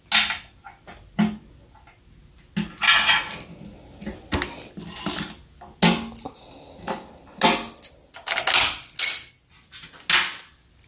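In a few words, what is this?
fuel cap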